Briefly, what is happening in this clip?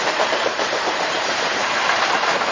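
Train of steel coal hopper cars rolling past, a steady rumble of wheels on rail with continual clickety-clack as the wheels cross rail joints.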